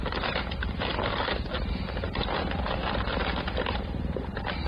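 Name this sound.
newspaper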